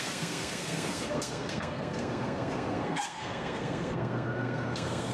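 Car assembly-line din: steady factory machinery noise with scattered metallic clicks and clanks, the loudest clank about two and a half seconds in.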